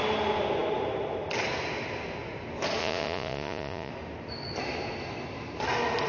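Sharp badminton racket hits on a shuttlecock, ringing out in a large echoing hall. There is a handful of separate strikes at uneven intervals, one to two seconds apart.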